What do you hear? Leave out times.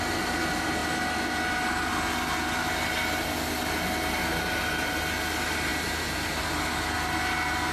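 Vacuum frying machine running.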